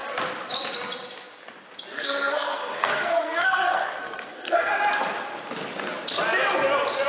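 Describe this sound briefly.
Live basketball game on a hardwood gym floor: the ball dribbling, sneakers squeaking and players and spectators calling out, all echoing in the hall.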